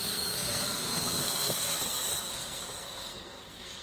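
The 120 mm electric ducted fan of a radio-controlled F-16 jet, on a 12-cell battery, running at full throttle on take-off: a steady high whine over a rush of air. The whine grows fainter after about two seconds as the jet moves away.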